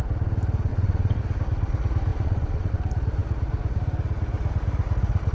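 Motorbike engine running steadily as it is ridden at low speed, a low, even rumble with road noise over it.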